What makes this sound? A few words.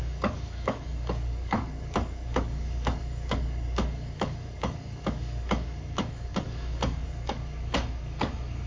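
foot kicking metal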